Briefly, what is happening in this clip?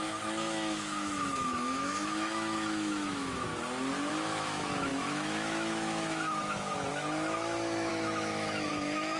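BMW E36 coupe doing a burnout, its engine revving hard with the rear tyres spinning and squealing.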